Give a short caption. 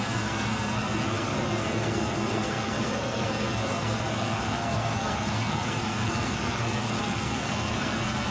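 Steady cockpit noise of a military jet in flight: a constant rush of engine and airflow with a low, even hum underneath.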